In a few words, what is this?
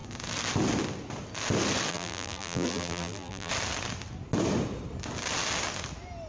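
fireworks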